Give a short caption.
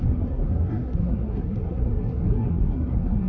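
Road noise inside a moving car's cabin: a steady low rumble of tyres and engine.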